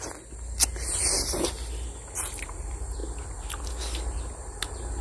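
A person biting into and chewing a fresh fruit close to the microphone. A sharp click and a short burst of crunching and rustling come about a second in, followed by scattered quieter clicks.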